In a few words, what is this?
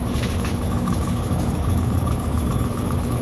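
steam locomotive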